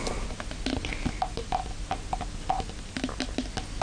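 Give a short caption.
Fingernails tapping on objects in irregular light taps, some giving a short ringing tone.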